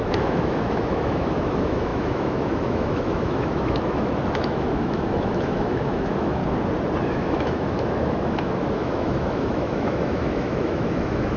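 Rushing river water, a steady, even noise from a fast stream running high with runoff, with a few faint ticks over it.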